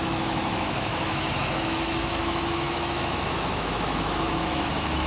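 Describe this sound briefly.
Large spark-ignited gas engine of a 450 kW biogas generator set running steadily at constant speed, loud and even, with a constant whine over the engine noise.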